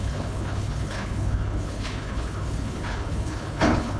Eichenstraße, Elsdorf, Deutschland - Melkanlage
Klänge der Melkanlage während der Melkzeit. Zu hören sind die Geräusche der durch die Anlage rotierenden Kühe, das Pumpen der Anlage, die Metallgerüste, etc.
Landkreis Rotenburg, Niedersachsen, Deutschland, 20 July 2019